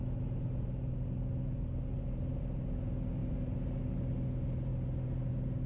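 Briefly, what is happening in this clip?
Light aircraft's piston engine and propeller droning steadily and loudly, heard from inside the small plane's cabin, with no change in pitch.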